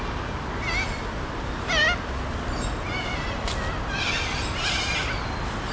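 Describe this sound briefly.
Birds chirping and calling in short scattered phrases over the steady low rumble of city street traffic.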